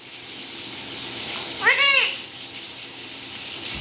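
Alexandrine parakeet giving a single short call about two seconds in, its pitch rising and then falling, over a steady background hiss.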